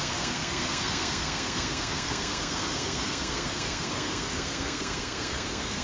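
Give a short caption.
Muddy floodwater rushing in a swollen rocky creek, pouring over a rock ledge and churning through rapids in a loud, steady rush.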